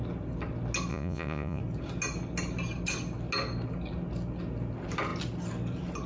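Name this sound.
fork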